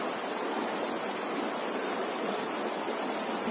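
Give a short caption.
Stream water rushing steadily over a shallow, stony bed, an even hiss with no change in level.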